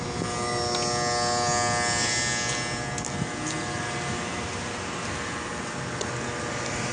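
A steady mechanical buzz holding one pitch, strongest in the first few seconds and weaker after, over outdoor traffic noise.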